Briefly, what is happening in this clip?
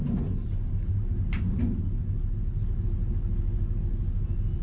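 Vehicle engine and exhaust running with a steady low rumble as it drives slowly.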